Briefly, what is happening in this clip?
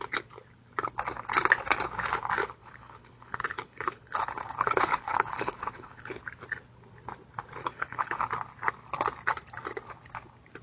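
Raccoons eating dry kibble, a steady run of irregular crunches and wet chewing as several animals bite and chew at once.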